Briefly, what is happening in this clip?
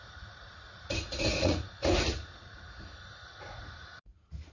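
Steady hiss of a large pot of milk and rice boiling on a full gas flame.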